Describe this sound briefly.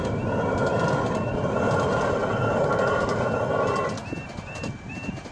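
Miniature 15-inch-gauge railway carriages rolling over a level crossing, the wheels on the rails making a steady noise with a ringing squeal.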